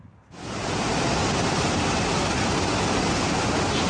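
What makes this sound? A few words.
river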